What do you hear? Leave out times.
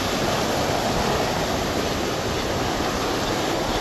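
Steady rushing of a river in flood, the water running high and fast.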